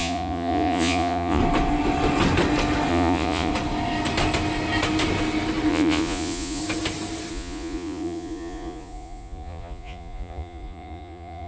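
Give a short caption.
Enoden electric train passing, its wheels clacking over rail joints with a slowly rising motor whine.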